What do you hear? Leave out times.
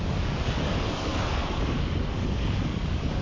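Ocean surf breaking and washing up the sand.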